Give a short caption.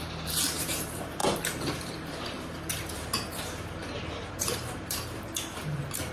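Metal forks clinking and scraping against glass bowls while spaghetti is eaten, in scattered sharp clicks, over a steady low hum.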